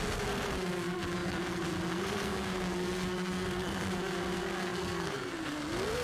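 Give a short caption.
Racing quadcopter's Cobra 1960KV brushless motors and DAL propellers whining steadily in flight.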